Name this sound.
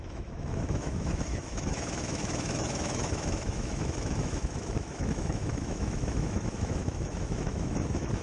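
go-kart engine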